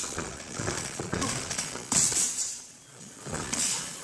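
Bare feet and bodies thudding and shuffling on a padded ring mat during sparring, with irregular knocks and a couple of sharper noisy bursts in the middle.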